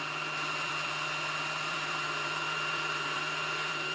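Kenmore 18221 sewing machine's motor running at a steady speed with a steady whine, spinning the bobbin winder as it fills a bobbin with thread.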